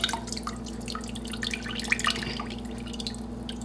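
Broth dripping from a perforated stainless-steel colander of strained chicken and vegetable solids into the pot below, a scatter of small drips that thins out after about two seconds.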